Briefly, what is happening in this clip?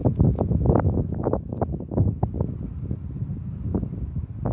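Wind buffeting the phone's microphone outdoors.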